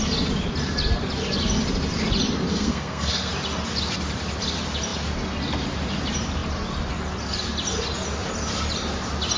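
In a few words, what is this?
bird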